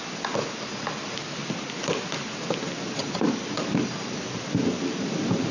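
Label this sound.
taps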